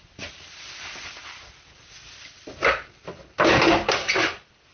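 The metal engine-side cowl of a 1958 NSU Prima scooter being unlatched and lifted off: faint shuffling at first, a sharp click about three seconds in, then about a second of metal clatter as the panel comes away.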